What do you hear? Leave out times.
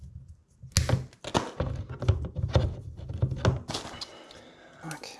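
Electrical cable being cut and stripped by hand.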